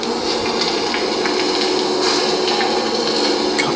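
Steady faint hiss with a low electrical hum and a few faint ticks, from a handheld recorder playing back a recording as the listeners strain for a very, very faint voice.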